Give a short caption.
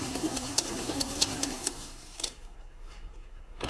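Planetary mortar mixer running, its flat beater churning thick geopolymer mortar in a steel bowl with a steady motor hum.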